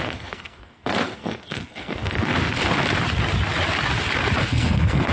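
Rustling of a plastic row-cover sheet being pulled back off seedling beds by hand, with footsteps on dry tilled soil. A few short scuffs come first, then about two seconds in the rustling turns continuous.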